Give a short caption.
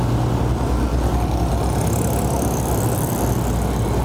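Road traffic on a wet street.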